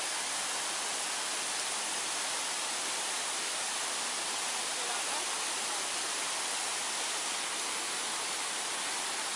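Steady rush of a small waterfall: a mountain stream cascading over rocks into a pool.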